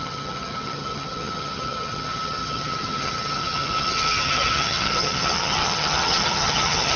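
WDM3D ALCO diesel locomotive approaching on the adjacent line, its engine and wheel noise growing steadily louder, with a jump in loudness about four seconds in. A steady high-pitched tone runs underneath until near the end.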